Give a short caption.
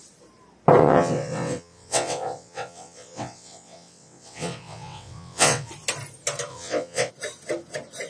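Metal parts and hand tools clinking and knocking as they are handled: an irregular run of light clicks with a handful of louder knocks.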